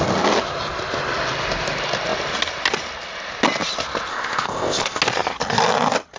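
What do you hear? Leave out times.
Skateboard wheels rolling over rough concrete, broken by repeated sharp clacks of the board popping and landing.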